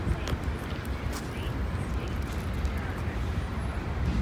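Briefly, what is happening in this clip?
Outdoor parking-lot ambience: a steady low rumble.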